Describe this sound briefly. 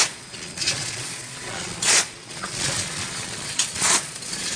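Automatic popcorn bagging machine running.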